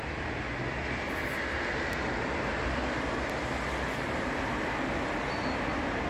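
Steady low rumble and hiss of distant city noise outdoors, with no distinct bang.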